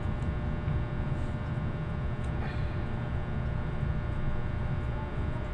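Steady low hum with a few faint ticks over it.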